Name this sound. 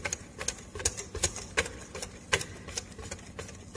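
mixing bowl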